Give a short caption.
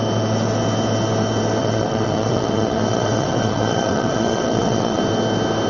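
Steady engine and airflow noise inside the cabin of a Bombardier CRJ200 regional jet in flight, from its rear-mounted General Electric CF34 turbofans. Several unchanging whining tones sit over a low hum.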